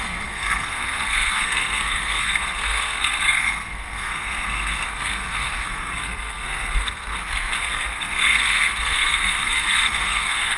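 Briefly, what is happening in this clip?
Steady rush of wind buffeting a bicycle-mounted camera's microphone, with road and traffic noise from riding along a street among cars and trucks.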